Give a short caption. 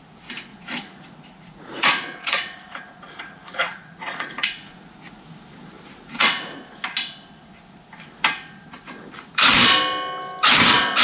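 Hand tools working on metal: scattered light clicks and knocks.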